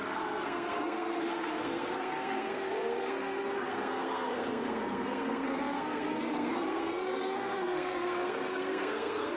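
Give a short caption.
A pack of dwarf race cars with motorcycle engines running hard, several engine notes overlapping and rising and falling in pitch as the cars lap past.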